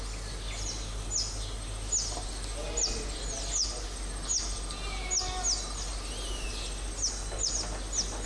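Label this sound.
bird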